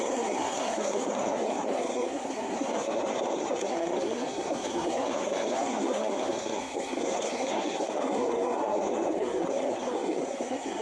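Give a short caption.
Steady rushing beach ambience: small waves washing up the sand, mixed with wind.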